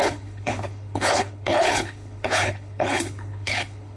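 A knife blade scraping across a plastic cutting board in about seven short, irregular strokes, pushing chopped garlic and ginger off the board. A steady low hum runs underneath.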